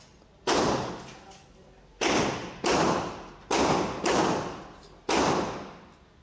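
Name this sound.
rifle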